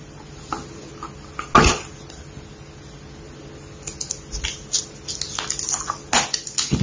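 Slime being squeezed and poked by hand: one sharp pop about two seconds in, then a quick run of small crackling pops and clicks through the second half.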